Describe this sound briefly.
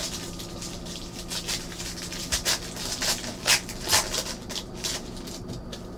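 Trading card pack wrapper being torn open and crinkled by hand.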